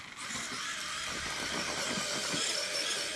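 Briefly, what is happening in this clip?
Traxxas E-Maxx brushless RC truck's electric motor and geared drivetrain whining as the throttle is worked, the pitch rising and falling in long bursts.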